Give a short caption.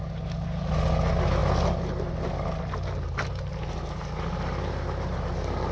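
Range Rover Sport's engine working under load as the SUV climbs a slope of wet roots and rocks in low-traction mode, with a steady deep rumble.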